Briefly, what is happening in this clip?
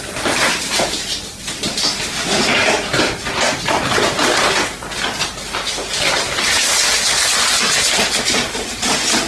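Ferrets scrabbling over and burrowing under a chicken-feed sack: irregular rustling and crinkling of the sack mixed with claw scratches on the tiled floor, coming and going in short flurries with brief lulls.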